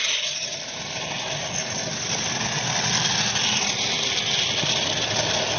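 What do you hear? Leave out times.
Battery-powered toy train running on plastic track: the steady whirring rattle of its small motor and gears, with the clatter of its wheels over the track joints.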